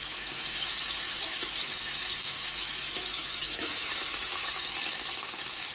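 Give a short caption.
Slices of neck meat frying in melted ghee in a nonstick pot, a steady sizzle, with a few soft clicks as more pieces are laid in.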